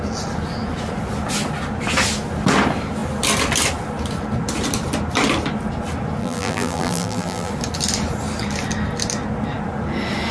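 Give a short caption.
Steady low room hum with a few scattered small clicks and knocks.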